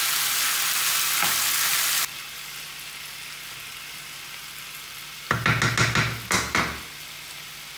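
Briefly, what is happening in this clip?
Diced courgettes and onions frying in olive oil in a frying pan, with minced beef pressed into them, stirred with a wooden spatula.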